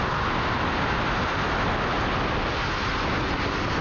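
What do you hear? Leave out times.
Steady rush of road and wind noise from being towed at speed alongside a small pickup truck.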